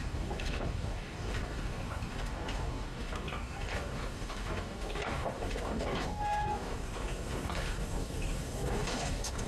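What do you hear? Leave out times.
Narrow-gauge goods wagons rolling slowly along the track, a steady low rumble of wheels with irregular knocks and clanks from wheels, couplings and buffers, and a couple of short squeals.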